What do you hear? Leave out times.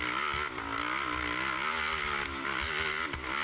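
Honda TRX300EX quad's single-cylinder four-stroke engine revving hard and constantly rising and falling in pitch as the rider works the throttle and gears around a motocross track, with brief drops when the throttle is closed.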